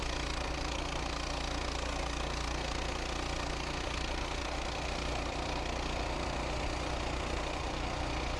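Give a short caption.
Coleman BT200X mini bike's small single-cylinder four-stroke engine running steadily while riding, over an even rush of noise.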